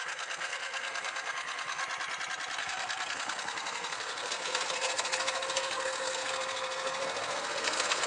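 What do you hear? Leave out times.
Walk-behind tractor (motoblock) engine running under load as it pulls a potato digger through the soil.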